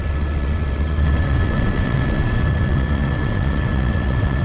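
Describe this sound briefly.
Helicopter running loud and steady, with a high whine over the rush of the rotor.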